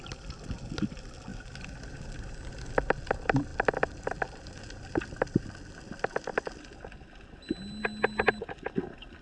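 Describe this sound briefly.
Underwater sound.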